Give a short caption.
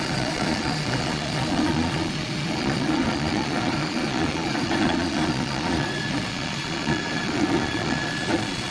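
JGAURORA metal-frame 3D printer running: stepper motors whine in short, changing tones as the print head moves along its rails, over a steady fan hum.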